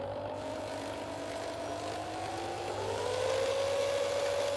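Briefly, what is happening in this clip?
Corded Black & Decker drill spinning an unloaded wind turbine generator's shaft through its chuck.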